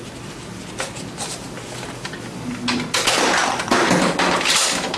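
Plastic toy soft-dart blaster being handled and loaded with foam darts, a few faint clicks, then a run of loud sharp clacks and knocks a little past halfway as it is fired.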